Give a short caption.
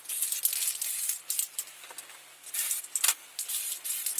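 Aerosol can of spray primer hissing in short bursts, with clicks and the rattle of the can's mixing ball.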